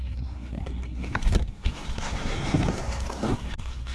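Water splashing hard at the surface, starting sharply about a second in and lasting a couple of seconds, with a shorter splash near the end, over a steady low wind rumble.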